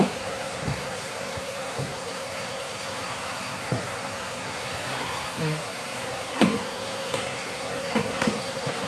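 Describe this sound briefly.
Canister vacuum cleaner running steadily, a constant hum with a held tone, as its floor nozzle is pushed over the floor. Scattered short knocks and clacks break in at irregular moments.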